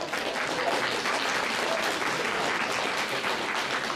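Audience applauding, a dense and steady run of many hands clapping.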